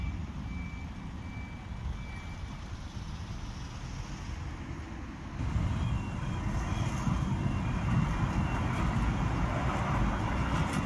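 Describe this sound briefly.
Road traffic running by at a level crossing, a steady low rumble with wind on the microphone.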